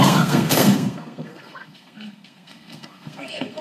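Loud shrieking and yelling voices for about the first second, then quiet with faint scuffs and steps.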